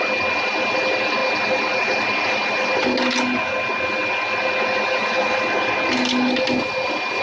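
HP LaserJet CP1025 colour laser printer running: a steady mechanical whir with fixed tones, broken about every three seconds by a short low hum and a few sharp clicks.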